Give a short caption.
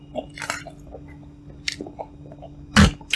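Close-up eating sounds of a person chewing cup noodles.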